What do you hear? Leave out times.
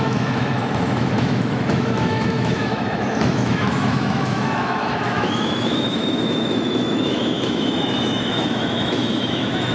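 Sound of futsal play on a wooden indoor court: the ball kicked and bouncing, with players shouting, echoing in a large hall.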